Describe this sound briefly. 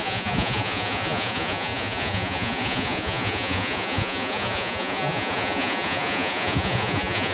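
Steady rain falling, an even hiss.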